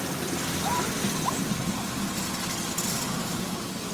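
Several demolition-derby cars' engines running as they drive and spin about on grass, a steady rumble of mixed engine noise.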